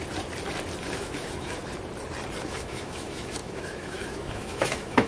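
Wire whisk stirring flour and water into batter in an enamel bowl: a faint, rapid scraping and ticking of the wires against the bowl, with two louder clicks near the end.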